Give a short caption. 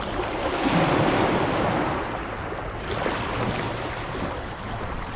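Black Sea surf: waves breaking and washing onto the shore.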